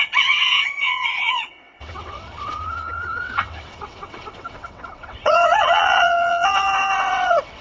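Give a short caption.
Several roosters crowing one after another, each a drawn-out cock-a-doodle-doo, about eight crows in all, separated by short gaps.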